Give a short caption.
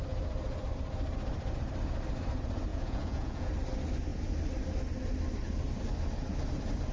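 GEU40 diesel-electric locomotive's engine running close by.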